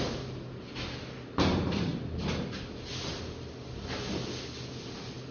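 A plastic shopping bag rustling in short bursts as light bulbs are handled and taken out of it, with a sharp thump about a second in, the loudest sound.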